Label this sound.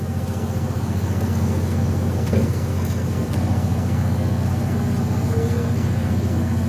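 boat engine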